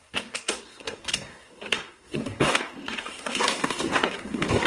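Handling noise close to the microphone: quick, irregular clicks, knocks and rattles of plastic tackle boxes and lures being shifted about.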